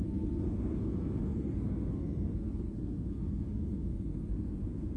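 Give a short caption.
Boeing 737-800 slowing on the runway after touchdown, heard from inside the cabin: a steady low rumble that eases as the jet loses speed.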